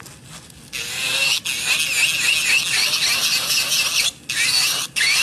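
Electric nail drill with a small white bit running fast under the tip of an artificial nail, cleaning out beneath it: a high grinding whine with a wavering squeal that starts about half a second in, with a few brief breaks.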